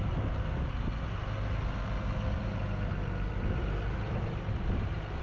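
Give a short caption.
Claas Arion 650 tractor's 6.8-litre six-cylinder diesel engine running steadily as it draws a Lemken five-furrow reversible plough across the field.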